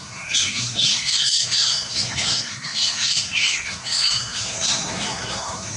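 A rapid series of short, high-pitched chirping calls, some falling in pitch, starting about half a second in and thinning out near the end.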